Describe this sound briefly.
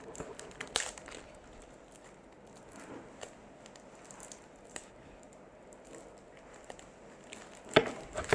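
Plastic wrapping around a stack of trading cards crinkling and rustling as the cards are worked out of it by hand, with scattered crackles and taps.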